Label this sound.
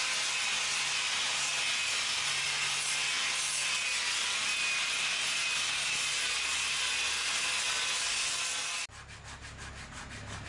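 wood sanding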